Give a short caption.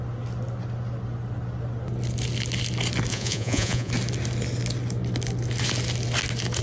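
Bubble wrap and plastic film crinkling and crackling in a series of sharp bursts as a bubble-wrapped box is handled and cut open with scissors.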